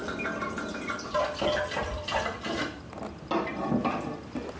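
Red wine poured from a bottle into a glass decanter: first a steady stream whose pitch rises slightly as the decanter fills, then about a second in it breaks into irregular glugs and splashes.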